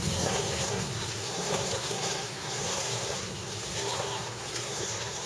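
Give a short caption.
Small, gentle waves lapping and washing over a shell-gravel shoreline, a steady rushing wash with scattered small splashes.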